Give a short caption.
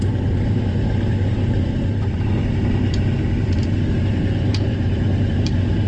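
Fishing boat's engine running steadily, a constant low hum. A few faint, sharp clicks sound at intervals over it.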